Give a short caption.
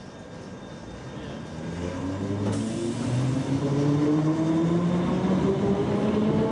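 London Underground D78 stock train pulling away from a platform.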